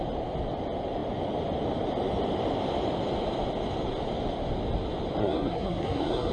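Ocean surf breaking and washing around a rock ledge: a steady, even rush of waves.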